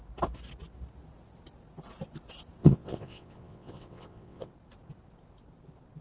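A sheet of paper is handled and slid across a desktop, making light scrapes and rustles with small taps. One sharper knock comes about three seconds in.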